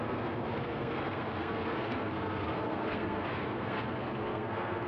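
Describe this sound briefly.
Boeing 787 Dreamliner's twin jet engines on climb-out after takeoff.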